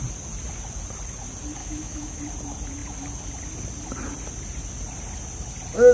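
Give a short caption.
Steady high-pitched buzz of insects.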